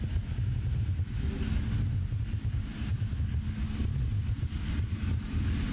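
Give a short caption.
Steady low rumble with a light hiss above it: wind and handling noise on a handheld microphone carried through a large supermarket hall.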